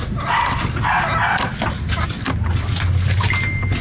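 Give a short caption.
A dog barking in a few short bursts, mixed with several sharp clicks and knocks.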